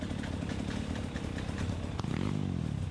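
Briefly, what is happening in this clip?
Trail motorcycle engine running and revving up and down repeatedly as the bike is ridden off-road.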